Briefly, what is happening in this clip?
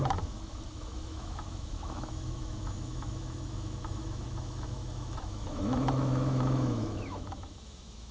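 A boat under way on the water.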